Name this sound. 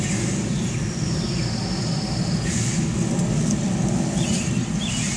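engine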